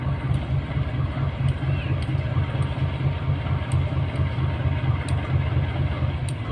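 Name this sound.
train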